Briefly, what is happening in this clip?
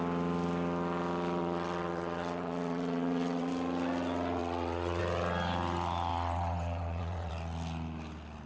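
Piper Super Cub's piston engine and propeller running hard in flight with a steady pitch. The sound swells as the plane passes low.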